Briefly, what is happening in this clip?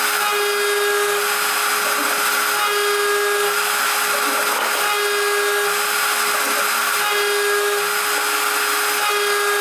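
WorkBee CNC router spindle milling a 6061 aluminium plate with an end mill: a steady high whine.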